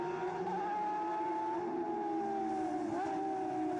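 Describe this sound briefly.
Porsche 911 GT3-type rally car's flat-six engine running hard under throttle as the car approaches, its pitch climbing with small steps.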